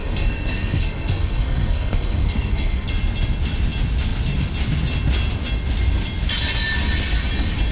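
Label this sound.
freight train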